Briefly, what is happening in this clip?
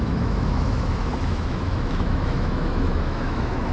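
Street traffic at an intersection: cars passing with a steady low rumble of engines and tyres.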